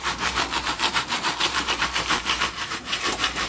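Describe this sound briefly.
Jiffy Pop aluminium pan being shaken back and forth on an electric coil burner: a steady, fast scraping of the pan's base over the coil.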